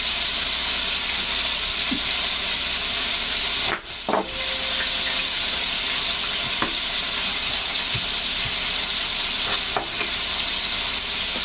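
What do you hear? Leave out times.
Tofu frying in hot oil in a pan: a steady sizzle that drops out briefly several times. A few light taps of a chef's knife on a plastic cutting board sound through it.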